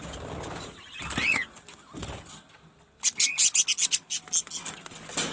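Budgerigars fluttering in a wire cage as they are reached for: a fast, loud run of wingbeats starting about halfway through, with a short rising chirp before it.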